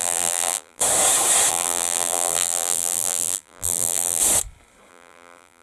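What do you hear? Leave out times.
Gravity-feed airbrush spraying primer onto a small plastic model part.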